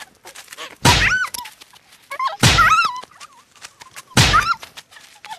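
Staged fight hits, loud punch or whack impacts, three of them about a second and a half apart, each followed at once by a short cry of pain.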